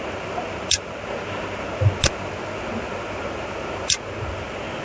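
Computer mouse clicking: three sharp single clicks, about one, two and four seconds in, over quiet room tone.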